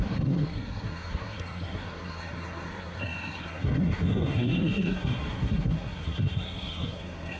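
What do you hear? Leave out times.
Storm wind buffeting a phone microphone.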